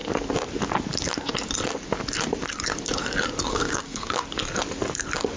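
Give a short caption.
Close-miked crunching and chewing of raw crab marinated in spicy red sauce, its soft shell cracking between the teeth in many quick crackles.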